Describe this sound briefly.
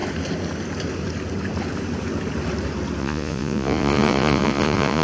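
Heavy diesel engines of an excavator and a dump truck running steadily.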